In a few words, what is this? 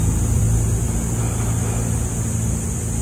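vehicle engine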